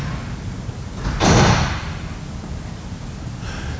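A person's single short breath, about one and a half seconds in, over quiet shop room tone.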